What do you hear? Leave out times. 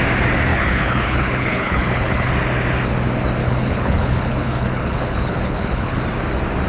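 Outdoor ambience: a steady low engine drone with small birds chirping over it again and again.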